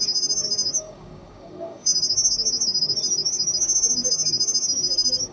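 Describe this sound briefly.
A smartphone speaker plays an IP camera's sound-wave Wi-Fi pairing signal.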